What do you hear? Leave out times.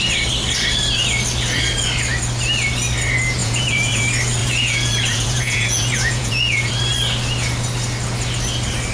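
Songbirds chirping over and over in short, quick arching notes, with insects buzzing high above them and a steady low hum underneath.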